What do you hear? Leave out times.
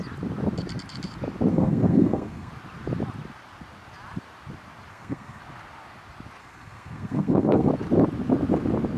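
Small birds chirping in short, repeated bursts, over intermittent low, muffled rumbles.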